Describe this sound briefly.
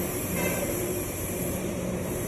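Metal workshop noise around steel chair frames: a steady hiss with a few knocks and clanks of metal.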